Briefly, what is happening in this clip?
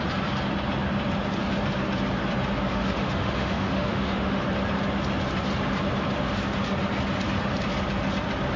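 Gregoire 106 self-propelled grape harvester running steadily while harvesting along a vine row: its engine and picking machinery give a continuous low hum with noise spread above it.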